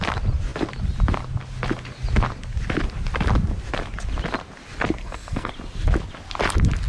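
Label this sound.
footsteps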